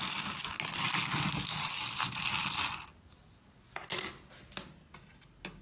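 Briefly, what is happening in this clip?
Plastic pouch crinkling and small hard-wax beads rattling into a wax warmer pot.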